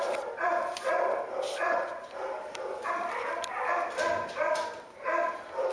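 Several shelter dogs barking, the barks overlapping in a steady din of about two or three a second.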